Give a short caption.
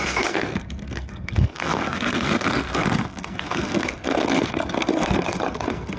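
Plastic blister packaging of a toy diecast car being handled and torn open.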